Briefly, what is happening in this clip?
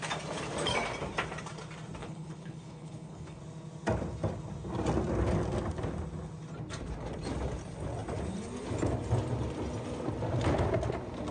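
Freightliner New Way rear-loader garbage truck running, with steady hydraulic tones as its cart tippers lift and dump plastic recycling carts.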